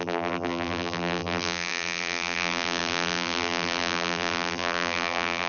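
Steady loud hiss and rumble of a hot-dip galvanizing line, steam hissing off the water quench tank over the conveyor machinery. The hiss turns brighter and sharper about one and a half seconds in.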